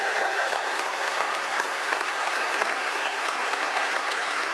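Large crowd applauding loudly.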